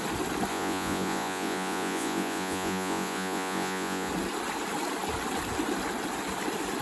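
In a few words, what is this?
stream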